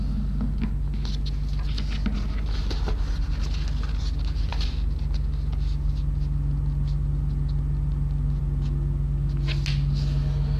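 A sheet of origami paper rustling and scraping as it is folded and its creases pressed down by hand on a cutting mat, over a steady low hum. A single sharp tick about nine and a half seconds in.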